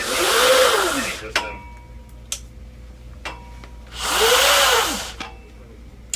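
Fabric backdrop screens pulled down off overhead spring rollers, twice: each a whirring rush of about a second whose pitch rises and then falls as the roller spins up and slows, with a few sharp clicks in between.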